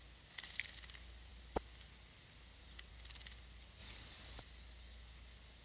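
A small songbird giving two sharp, high chip calls about three seconds apart, with faint quick high twittering ticks before each.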